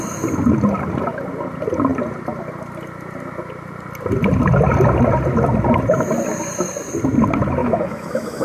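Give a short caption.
A scuba diver breathing through a regulator, heard underwater.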